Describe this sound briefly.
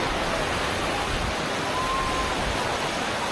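Steady rushing of the Tumpak Sewu waterfall and the fast, swollen river below it: a dense, even noise of falling and running water.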